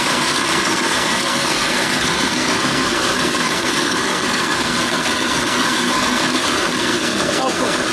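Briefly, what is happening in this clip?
Electric chaff cutter (9ZT-0.4 straw and grass chopper driven by a 3 kW single-phase electric motor) running steadily while straw is fed in to be chopped.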